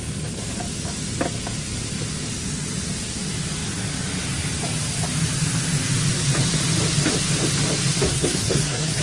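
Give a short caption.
Steady sizzling hiss of a commercial kitchen, with fries frying in the deep fryer, over a low hum.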